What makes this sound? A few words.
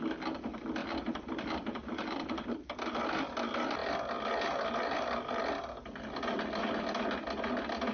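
bevel gears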